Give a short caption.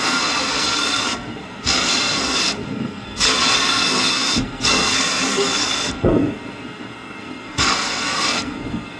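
Sandblasting cabinet blast gun firing compressed air and abrasive at a small metal part.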